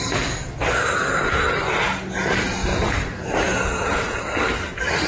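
A woman's laboured, wheezy breathing during an asthma attack: a run of hard breaths, about one a second.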